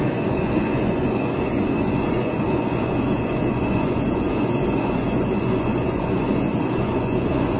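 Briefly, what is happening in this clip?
RONX butane jeweller's torch burning with a steady rushing hiss while it heats a silver bezel wire and copper back plate to flow hard silver solder.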